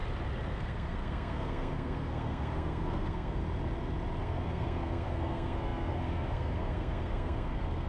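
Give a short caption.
Motorbike engine running steadily under way, its pitch shifting a little as it climbs, with wind rushing over the microphone.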